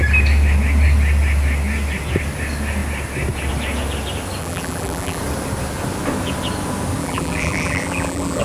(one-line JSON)
{"title": "生津製茶廠 - 茶園裡的聲音", "date": "2021-08-24 11:16:00", "description": "林口生津製茶行後方茶園的環境聲音", "latitude": "25.09", "longitude": "121.37", "altitude": "240", "timezone": "Asia/Taipei"}